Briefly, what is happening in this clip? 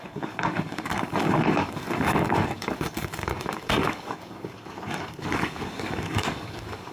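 Laminated plastic shopping bag being handled and opened.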